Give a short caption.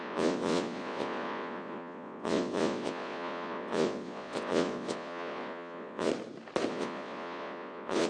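A 100-shot 1.0-inch fireworks cake (Russkaya Pirotekhnika PC7510 'Sto v odnom') firing shot after shot.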